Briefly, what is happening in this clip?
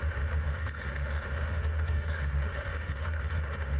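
Iceboat running fast over rough ice: a loud, steady rumble and hiss from the runners on the ice and the rushing wind, picked up by a camera fixed to the hull's bow.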